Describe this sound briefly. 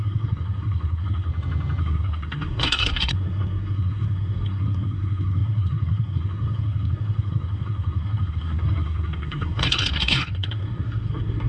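Magnetic stirrer hot plate running with a steady low hum as it spins a stir bar in a beaker of warm water.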